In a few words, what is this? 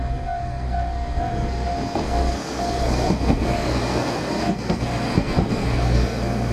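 level crossing bell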